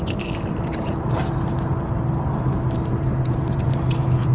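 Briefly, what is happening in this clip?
A boat motor hums steadily.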